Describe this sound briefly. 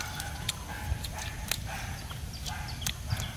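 Chickens clucking again and again in the background, with scattered sharp clicks of snake bones being picked apart and bitten.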